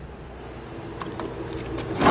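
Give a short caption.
Clicks and metal knocks of a utility truck's side compartment door being handled.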